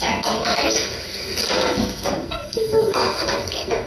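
Tableware handled on a wooden table: a small bowl and utensils clinking and knocking, about five separate knocks over a few seconds.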